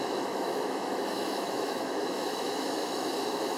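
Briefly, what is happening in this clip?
Metro-North M8 electric multiple unit standing at a station platform, its onboard equipment giving off a steady whirring hum.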